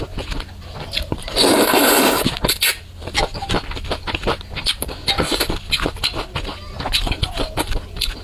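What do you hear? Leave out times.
Close-miked eating of a spicy noodle soup.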